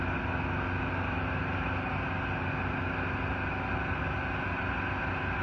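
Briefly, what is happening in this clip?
Heavy-haul tractor's diesel engine running steadily under load while pulling an oversize trailer, a held, even drone.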